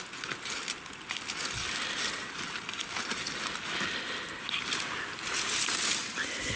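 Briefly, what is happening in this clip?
Grass and dry stems rustling and crackling in irregular spells as they are brushed past and pushed aside by hand.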